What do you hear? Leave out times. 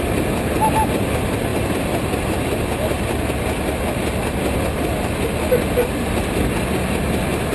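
Case 110 hp steam traction engine running belted to a brake, its exhaust chuffing steadily from the stack along with the clatter of the engine's working parts.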